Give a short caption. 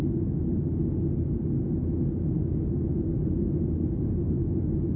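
Steady low rumble of a Boeing 737-800's cabin in flight: its CFM56-7B engines and the airflow, even and unchanging throughout.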